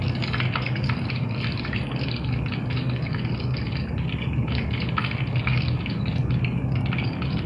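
Battered fish pieces deep-frying in hot oil in a karahi: steady sizzling dotted with many small crackles and pops, over a steady low hum.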